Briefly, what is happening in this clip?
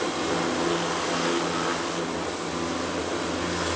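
Pressure washer running.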